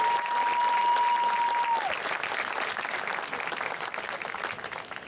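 Stadium crowd applauding and cheering after a marching band number, fading toward the end. A single steady high tone is held over the clapping and stops about two seconds in.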